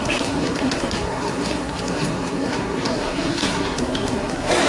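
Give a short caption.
Close-up mouth sounds of eating corn on the cob in a thick sauce: biting kernels off the cob, chewing, with wet lip smacks and sucking clicks over a steady low hum.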